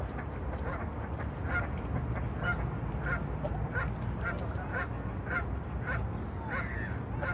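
Greylag geese honking, short calls repeated about every half second to second.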